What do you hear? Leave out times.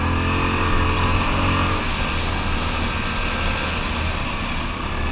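ATV engine running under way on a trail, its pitch rising and falling again and again as the throttle opens and eases, with a few short knocks along the way.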